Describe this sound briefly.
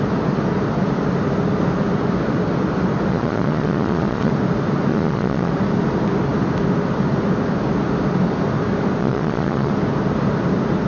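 Steady machinery drone of a ship's engine room, low and even, with the main engine running under load, its shaft turning at about 86 rpm and delivering some 4,500 kW.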